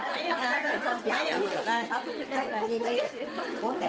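Several people talking at once in a crowded room: overlapping chatter with no words clear enough to make out.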